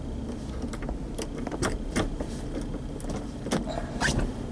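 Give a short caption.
Scattered clicks, knocks and rustles from handling inside a car's cabin, with keys jangling, and no engine running.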